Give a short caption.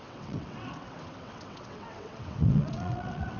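Heavy rain falling steadily.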